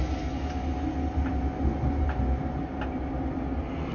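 Running noise of a Metro-North M3 electric railcar heard inside its restroom: a steady low rumble and hum, with faint clicks about once a second from the wheels on the track. A hiss fades away over the first second or two as the toilet's flush finishes.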